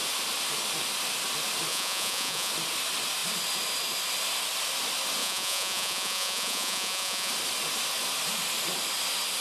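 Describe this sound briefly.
Craftsman 2 hp router on a CNC Mogul machine, running steadily with a high hissing whine as a 1/16-inch tapered ball-nose bit carves letters into cedar.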